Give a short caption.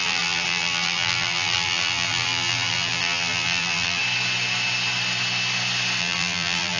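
Machine polisher running steadily on car paint during a polishing test spot, with a steady low drone and a high whine.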